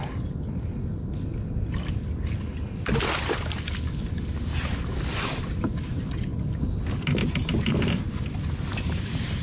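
A bonito thrashing and splashing at the water's surface beside a kayak as it is held and lifted out, in two short bouts about three and seven seconds in, over steady wind and water noise.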